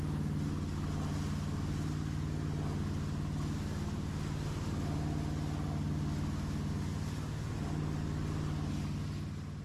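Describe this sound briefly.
Twin engines of a Luhrs 290 sportfishing boat running steadily under way at trolling speed, a steady low drone over the rush of the wake.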